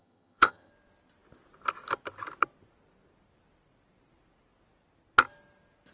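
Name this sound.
rifle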